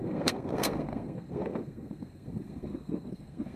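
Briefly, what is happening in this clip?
Gusty wind buffeting the microphone as a fluctuating low rumble, with scattered sharp clicks and knocks throughout.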